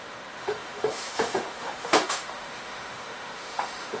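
A few short, scattered clicks and knocks of hand tools being handled as a ratchet and socket are picked up.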